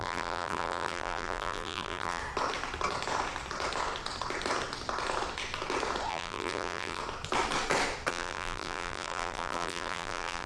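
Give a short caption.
Tap dancers' shoes striking the stage in a fast, dense clatter of taps, several dancers at once.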